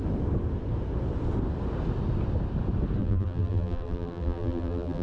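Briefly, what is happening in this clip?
Wind buffeting the microphone over rough surf breaking on the rocks, a steady, loud rushing noise.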